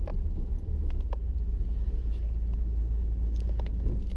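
Car driving along a street, heard from inside the cabin: a steady low engine and road rumble, with a few light clicks and rattles scattered through it.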